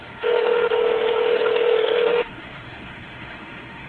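Telephone ringback tone heard over the phone's speaker: one steady ring about two seconds long, the signal that the called line is ringing and has not yet been answered.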